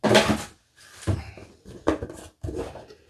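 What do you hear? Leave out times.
Paper packaging being handled: short, irregular rustles and crinkles.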